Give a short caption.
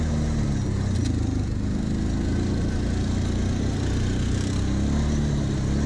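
Quad bike (ATV) engine running under riding load, its pitch rising and falling over and over as the throttle is opened and eased.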